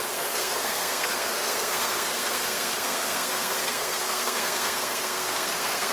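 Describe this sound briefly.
Four-row combine harvester running as it cuts and threshes lodged rice: a steady, dense engine and machinery din.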